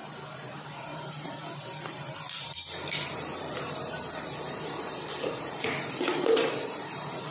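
Spoon clinking against a plastic container and the kadai as chopped chilli is added to frying onions, a couple of sharp clicks about halfway through and a louder cluster near the end. Under it, onions in hot oil sizzle at a low, steady level.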